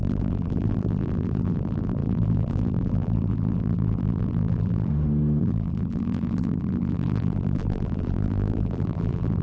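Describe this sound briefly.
Loud, steady exhaust drone of a lowered VAZ-2114 being driven, heard from inside the car.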